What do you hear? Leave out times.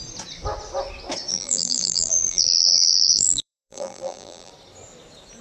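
Small songbirds singing: repeated high chirps and quick trills.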